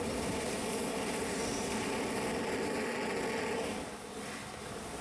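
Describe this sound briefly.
Fire engine's pump running steadily while a hoseline flows, its engine hum under a rushing noise.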